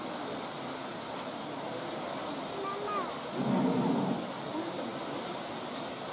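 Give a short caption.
Steady rush of water in the polar bear pool under the chatter of visitors' voices.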